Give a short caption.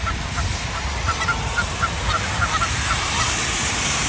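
A flock of Canada geese honking, with many short calls from several birds overlapping throughout, over a low steady rumble.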